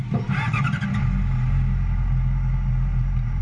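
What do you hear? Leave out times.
Yamaha sportbike engine idling while the bike stands still.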